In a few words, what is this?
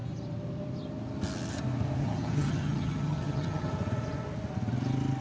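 motorcycle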